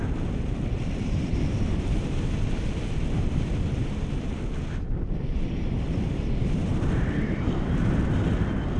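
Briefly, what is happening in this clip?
Wind rushing over the camera microphone of a paraglider in flight, a loud steady rumble.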